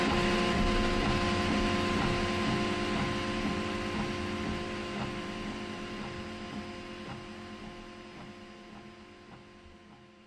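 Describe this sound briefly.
Original Prusa i3 MK2 3D printer running, its stepper motors whining in several steady tones with a regular pulsing.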